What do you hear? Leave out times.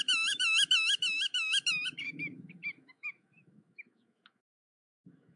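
Black-tailed godwit calling.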